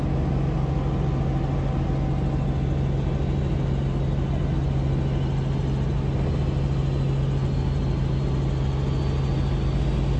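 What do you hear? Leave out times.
Helicopter engine and rotor heard from inside the cabin in flight.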